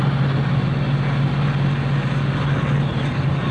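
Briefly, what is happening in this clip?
Vehicle engines running with a steady low drone under a hiss of wind and road noise.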